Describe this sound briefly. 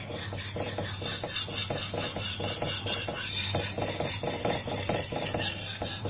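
Knife blade of a Shirogami #1 steel gyuto scraping back and forth on a wet whetstone, a steady run of sharpening strokes with no break.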